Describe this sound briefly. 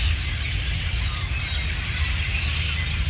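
A dense spring chorus of many small animals calling at once, a steady mass of high chirps and short trills, over a low steady rumble.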